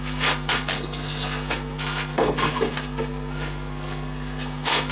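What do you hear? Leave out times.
Clattering knocks and clinks of tools and fittings being handled while stripping out a narrowboat engine bay.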